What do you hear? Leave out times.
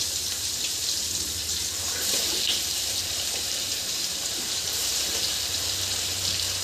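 Spice-coated eel pieces sizzling loudly as they deep-fry in hot oil in an aluminium kadai.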